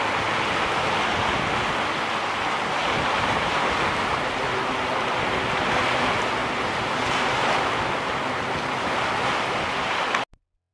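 Small lake waves breaking and washing up on a sandy beach, a steady surf hiss that cuts off abruptly near the end.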